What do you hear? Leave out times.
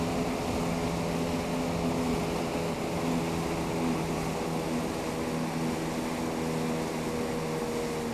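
Tow boat's engine running steadily at speed, its pitch dipping and recovering a few times, over a steady rushing hiss.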